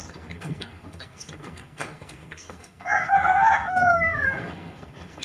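A rooster crowing once, about three seconds in: a single crow of about a second and a half that drops in pitch at the end.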